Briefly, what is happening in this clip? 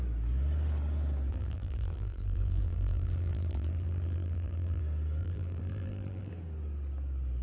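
Land Rover diesel engine working hard under load as the off-roader climbs a muddy hill track, its revs rising and falling.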